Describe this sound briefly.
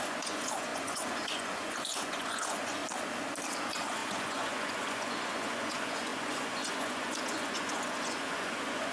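Close-up chewing of a mouthful of raw cucumber.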